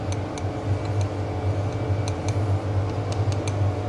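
Light, irregular clicks and ticks of metal and plastic handling as a piston is oiled over the bench, about ten in all, over a steady low workshop hum.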